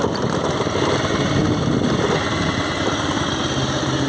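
Motorcycle engine running at low speed. Its note steadies into an even hum over the last second or so.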